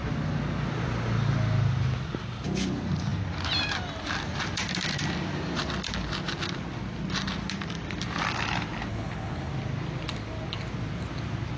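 Cats meowing while begging to be fed: a meow about three seconds in and another near the end, with a run of sharp clicks and taps in between.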